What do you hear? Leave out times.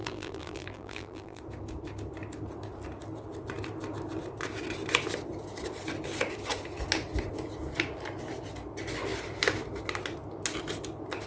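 A sheet of white paper being folded and creased by hand: irregular crinkles, rustles and sharp little crackles as the folds are pressed.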